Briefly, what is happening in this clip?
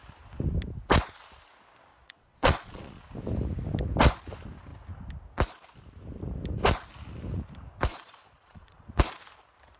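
CZ P07 9mm pistol firing subsonic 147-grain FMJ rounds unsuppressed.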